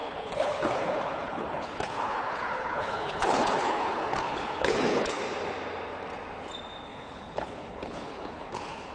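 Badminton rally: rackets striking the shuttlecock, about six sharp smacks one to two seconds apart, echoing in a large gym hall.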